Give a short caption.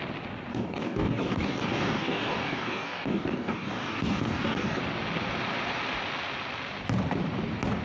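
Aerial firework shells bursting in a display.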